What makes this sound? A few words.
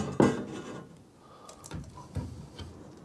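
CNC carriage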